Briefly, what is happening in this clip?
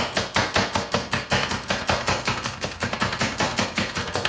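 Pampered Chef food chopper being pumped hard and fast, its spring-loaded plunger driving the blade down through peeled hard-boiled eggs onto the base.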